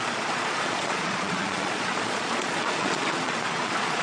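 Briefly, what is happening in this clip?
Shallow creek water running steadily over rocks.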